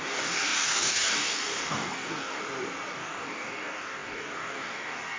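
A brief hiss of escaping steam from a steam locomotive, swelling and fading away within about a second and a half, over a faint background of voices.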